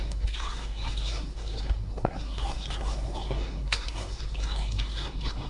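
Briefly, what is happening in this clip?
Close-miked crunching and chewing of ice frozen in a plastic water bottle, with many sharp bites and crackles.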